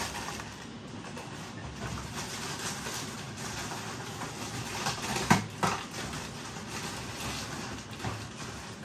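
Cardboard pretzel box being torn open and its plastic inner bag handled, with steady rustling and crinkling. A single sharp snap comes about five and a half seconds in.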